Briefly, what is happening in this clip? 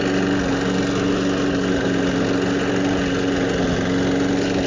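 Four-stroke walk-behind rotary lawn mower engine running steadily at a constant speed while mowing grass with its freshly sharpened blade.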